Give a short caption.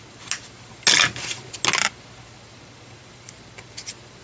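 Hands handling a length of yellow chenille at a fly-tying vise, making short sharp rasping and snipping sounds.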